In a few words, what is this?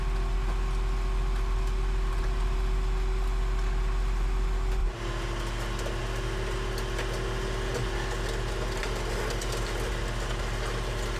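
car crusher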